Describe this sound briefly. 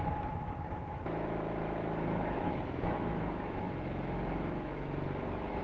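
Caterpillar engine starting and running steadily after a few clicks.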